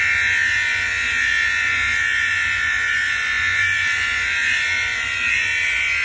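Wahl electric hair clippers with a number 4 guard running steadily against the nape, a little loud: an even, high buzz. With the high guard on they take little hair off.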